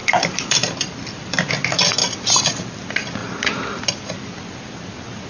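Light clicks and small metallic taps, scattered over about four seconds, as a small electric compressor's aluminium cylinder sleeve and gauge fitting are handled and turned over in the hands.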